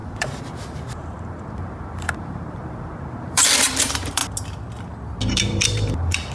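Metal clinks and rattles of paintless dent repair tools and a light stand being handled, over a steady low hum. The loudest clatter comes about halfway through, followed by a few sharp clicks. The sound then cuts off abruptly near the end.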